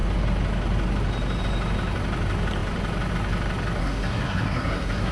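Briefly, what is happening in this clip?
Engine of a truck-mounted power generator running steadily with an even, low hum.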